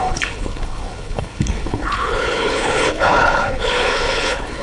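A person breathing heavily and audibly through the mouth and nose, loudest in the second half. A few soft clicks and squelches come from fingers mixing rice with curry on a banana leaf.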